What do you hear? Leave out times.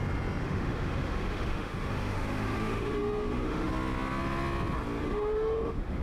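Ducati Multistrada V4 Rally's V4 engine pulling hard under acceleration, its note climbing in two long rises and dropping back at gear changes, over steady wind rush.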